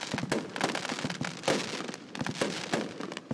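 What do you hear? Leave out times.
Fireworks going off in a dense barrage: rapid overlapping bangs and crackling throughout.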